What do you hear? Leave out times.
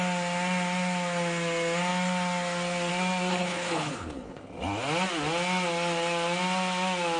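Chainsaw run at full throttle, cutting through the thick trunk of a dầu (yang) tree.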